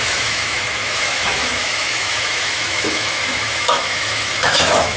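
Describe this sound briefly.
Snails in their shells frying in a steel pot, sizzling, while a metal spatula stirs and scrapes them against the pot with short, irregular clattering strokes.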